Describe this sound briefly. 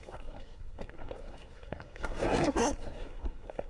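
Close-miked eating of fatty pork in sauce.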